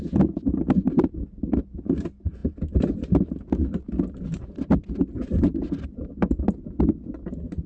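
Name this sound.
handling noise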